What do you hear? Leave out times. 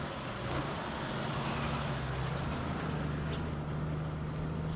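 Toyota Landcruiser Troopcarrier driving along a track: steady engine note with tyre and road noise and a few knocks.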